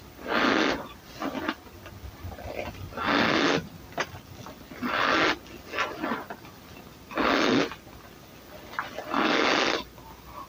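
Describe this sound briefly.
Cornstarch being eaten by the handful close to the microphone.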